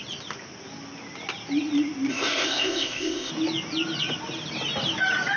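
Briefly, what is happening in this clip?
Crackling and clicking of plastic mesh and cord being handled as the mesh of a fish trap is stitched, with small birds chirping over and over.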